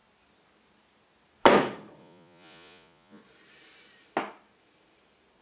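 Lop-eared rabbit thumping a hind foot on a wooden floor, a rabbit's warning signal: a loud thump about one and a half seconds in, a softer one a second and a half later, and another loud one about a second after that.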